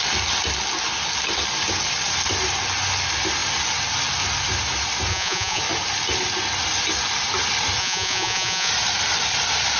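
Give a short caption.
Chopped onions and green peas frying in oil in a steel kadai, a steady sizzle.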